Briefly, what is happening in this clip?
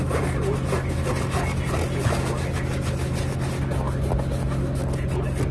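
Blue shop towel rustling and rubbing as gloved hands fold it and wipe down a pocket knife's blade and handle, in many irregular short strokes. A steady low hum runs underneath.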